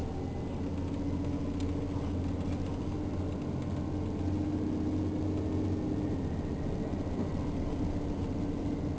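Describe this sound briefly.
Orion VII NG diesel-electric hybrid transit bus running, heard from inside the cabin.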